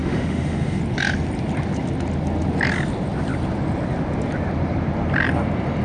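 Three short quack-like waterfowl calls spread over a few seconds, above a steady low background rumble.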